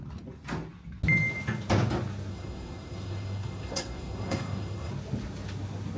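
Scattered knocks and clicks of household handling, such as a cupboard or door, over a low steady hum, with a short high beep about a second in.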